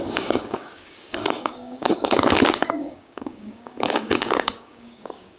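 Rubber balloon squeaking and crackling as a macaque grips it and rubs it against tree bark, in about five short spells, the longest and loudest two to three seconds in.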